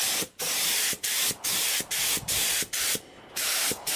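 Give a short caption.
Compressed-air paint spray gun hissing in a quick series of short bursts as the trigger is pulled and released, spraying silver paint onto a motorcycle swingarm.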